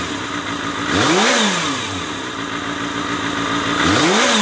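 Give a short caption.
Kawasaki ZXR250's 250 cc inline-four engine revved repeatedly while standing, about fifteen quick throttle blips that each rise sharply and fall back to idle, with short idles between groups. It is a freshly serviced engine running cleanly.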